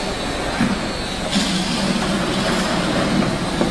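Automatic double-side bottle labeling machine running: steady motor and conveyor noise with a low hum and a few faint clicks.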